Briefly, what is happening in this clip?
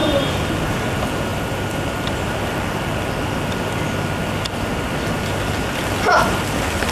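A steady low hum with a few isolated knocks and clicks.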